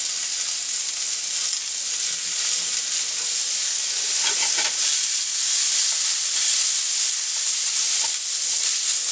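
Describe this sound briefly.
Vidalia onion rings sizzling in butter in a nonstick frying pan, with a steady hiss. A black nylon slotted spatula scrapes and turns the onions, making scattered short clicks against the pan.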